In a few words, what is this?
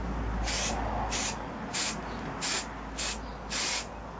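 spray can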